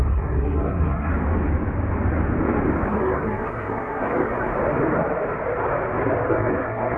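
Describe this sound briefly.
Sukhoi Su-30 fighter jet's twin engines roaring continuously during a flying display.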